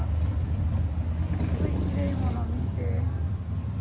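Indistinct voices of people talking, over a loud, steady low rumble.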